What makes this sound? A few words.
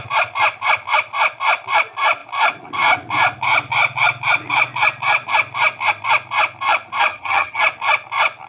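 rooster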